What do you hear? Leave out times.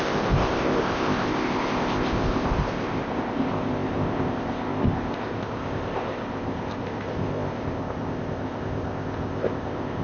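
River rapids rushing and splashing around a canoe, a steady whitewater noise, with wind buffeting the microphone and a few low thumps.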